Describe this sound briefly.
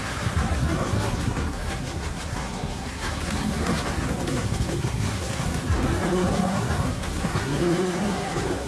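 Bison calling in several drawn-out, slightly arching bellows.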